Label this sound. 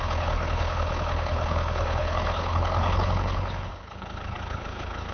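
tractor engine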